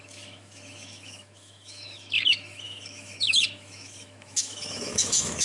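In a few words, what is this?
budgerigar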